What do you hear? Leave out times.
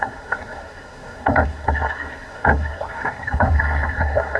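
Choppy lake water sloshing and splashing against the hull of a small wooden rowboat under way, with wind rumbling on the microphone.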